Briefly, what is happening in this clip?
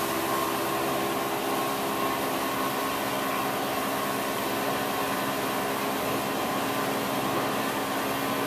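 Motorboat engine running steadily at speed while towing an inner tube.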